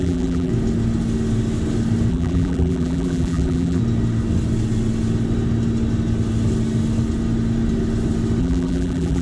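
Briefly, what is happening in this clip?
Combine harvester running steadily while harvesting, heard from inside the cab: a constant low engine and machinery drone with an unchanging hum.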